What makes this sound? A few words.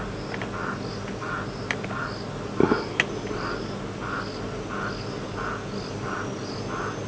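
insects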